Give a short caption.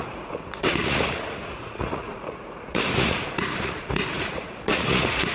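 A 25-shot consumer fireworks cake firing.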